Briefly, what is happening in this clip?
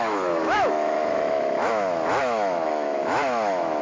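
Baja RC buggy's 28.5cc two-stroke engine with a Mielke side-mounted pipe, revved in a quick series of short blips that rise and fall.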